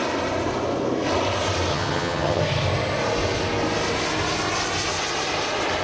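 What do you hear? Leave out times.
Model jet's P220 turbine engine running steadily under power, a loud continuous jet rush with a faint high whine, its sound sweeping and swirling up and down in pitch as the jet passes back and forth overhead.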